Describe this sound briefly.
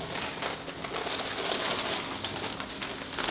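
Plastic grocery bags rustling and crinkling as they are carried, with scattered short crackles.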